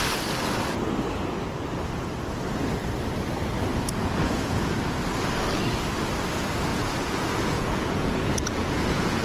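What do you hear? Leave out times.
Ocean surf breaking and washing over rock ledges, with wind buffeting the microphone.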